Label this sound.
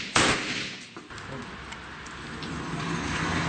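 gunshot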